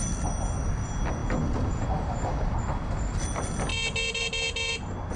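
Loud Bicycle Mini car horn on a bicycle, sounded in a quick string of about five short honks lasting about a second, some four seconds in, over a steady low rumble of wind and riding noise.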